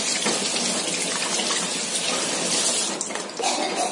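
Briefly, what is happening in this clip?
A hand peeler scraping the skin off a papaya over a stainless steel sink in many short strokes.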